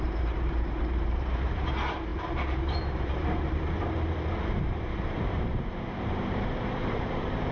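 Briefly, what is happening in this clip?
Wind buffeting the microphone of a camera mounted on a moving dump truck, over the drone of the truck's diesel engine at road speed.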